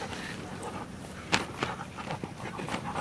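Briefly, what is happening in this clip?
Labrador retriever puppy panting while it mouths and chews a rubber ball.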